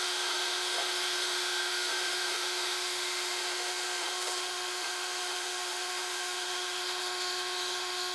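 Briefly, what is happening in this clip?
Bobcat T66 compact track loader running under load, a steady mechanical whine from its engine and hydraulics.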